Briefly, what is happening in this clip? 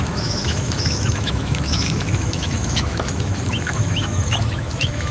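Ducklings paddling and dabbling in a shallow plastic tub of water, with small splashes and scattered short high peeps.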